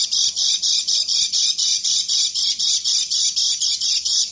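Lemon-bellied white-eye (kecial kuning) singing its 'ngeker' chatter: a fast, unbroken run of high, repeated chirping notes, about seven a second.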